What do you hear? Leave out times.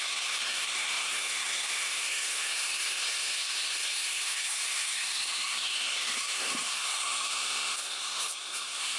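Cordless angle grinder running with its disc pressed against steel: a continuous grinding hiss with a high motor whine that wavers as the pressure changes, dipping briefly a few times. This is the broken bracket piece being ground ready for re-welding onto the bar.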